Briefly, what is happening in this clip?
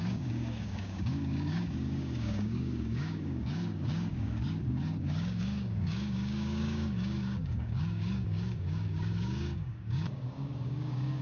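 Off-road 4x4's engine revving hard, its pitch rising and falling again and again as the throttle is worked through the muddy course.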